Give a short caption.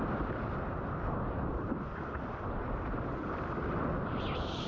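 Ocean surf and water washing against a waterproof action camera at the surface, a heavy steady rumble with no distinct events.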